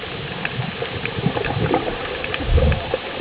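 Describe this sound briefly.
Underwater ambience picked up by a camera in a waterproof housing: a steady hiss with scattered sharp clicks and crackles.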